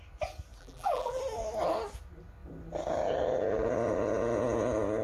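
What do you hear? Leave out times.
Small white dog vocalising in protest as its ears are swabbed with a cotton bud.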